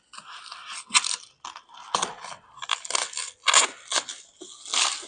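Plastic parcel wrapping being crinkled and pulled open by hand: irregular crackling rustles, with several louder crackles about one to two seconds apart.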